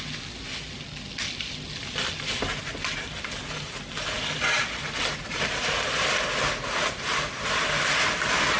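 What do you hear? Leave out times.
Packaging rustling and crinkling as a parcel is unpacked.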